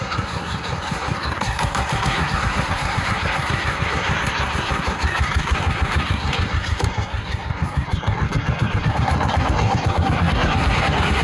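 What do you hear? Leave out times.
Công nông three-wheeled farm truck's single-cylinder diesel engine running as the truck drives, with a fast, steady chugging beat.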